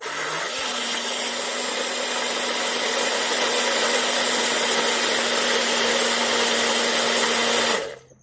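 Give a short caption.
Personal blender motor running in three bursts as it blends a thick yogurt-and-oat smoothie.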